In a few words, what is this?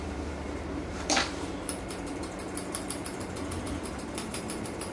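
scissors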